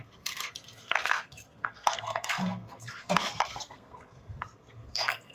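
Large plastic toy building blocks clattering and knocking together in a string of irregular clicks as they are picked out of a pile and pressed onto one another.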